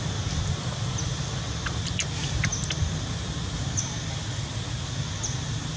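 Outdoor ambience: a steady low rumble with a few short, high bird chirps scattered through it, and a sharp click among a few smaller clicks about one and a half seconds in.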